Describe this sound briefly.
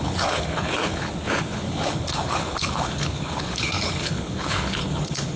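Close-up eating sounds: noodles being slurped in.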